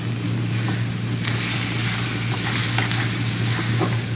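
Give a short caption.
Shrimp, asparagus and beaten egg frying in oil in a small nonstick pan on a gas burner: a steady sizzle.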